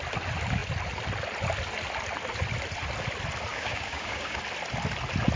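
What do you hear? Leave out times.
Small mountain stream running and trickling over stones, with occasional low rumbles.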